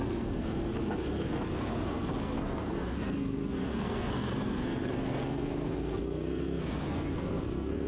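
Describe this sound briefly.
Yamaha Ténéré 700's parallel-twin engine running under way on an off-road ride, its pitch rising and falling again and again as the throttle opens and closes and the gears change.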